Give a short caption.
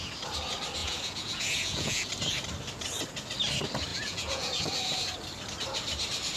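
Little egret chicks calling over and over as the adult feeds them at the nest, with short clicks and rustles, over a steady high hiss.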